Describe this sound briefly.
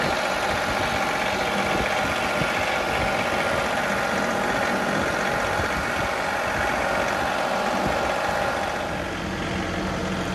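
John Deere 3038E compact tractor's three-cylinder diesel engine running steadily while the tractor drives, heard from the driver's seat.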